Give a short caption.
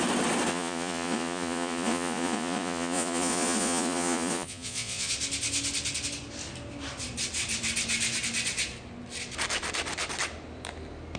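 Belt-and-disc sander running with a small 3D-printed PLA part held against it, a loud, steady grinding hiss.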